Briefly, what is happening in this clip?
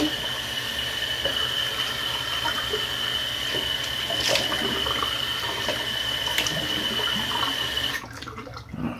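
Tap water running into a sink with a thin steady whistle while a lathered face is rinsed between shaving passes.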